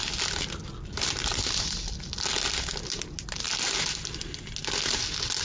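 Clear plastic bags of diamond-painting drills crinkling as they are handled, in about half a dozen irregular bursts.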